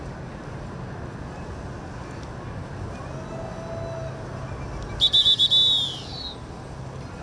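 A shrill whistle, about five quick chirps in a row ending in a note that slides down, over a steady low rumble of boat engines.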